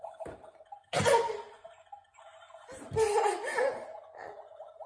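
A baby vocalising with his mouth pressed against a door panel: a steady, wavering hum, broken by two louder, noisy mouth bursts about a second in and about three seconds in.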